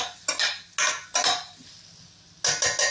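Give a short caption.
Metal ladle stirring diced potato, carrot and peas in a stainless steel kadhai, scraping and clinking against the pan at an uneven pace.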